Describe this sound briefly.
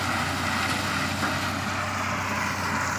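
Sugarcane harvester running, a loud, steady machine noise of engine and working parts with a constant low hum underneath.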